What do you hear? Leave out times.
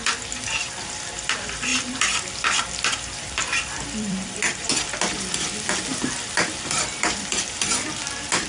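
Chopped red onion sizzling in hot oil in a wok while a spatula stirs it around. Many sharp taps and scrapes of the spatula against the pan come through the steady sizzle.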